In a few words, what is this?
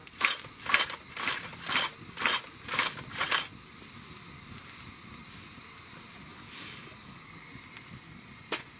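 lantern pump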